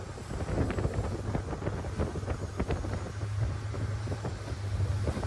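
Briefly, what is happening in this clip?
Longtail boat under way, its engine running with a steady low drone, and wind buffeting the microphone in uneven gusts.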